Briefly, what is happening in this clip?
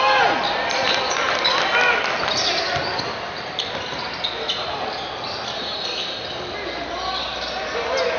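Live basketball game sound in an echoing gym: the ball bouncing on the hardwood court, sneakers squeaking, and voices of players and spectators.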